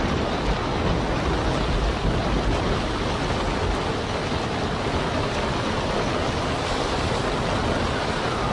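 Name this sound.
wind and surf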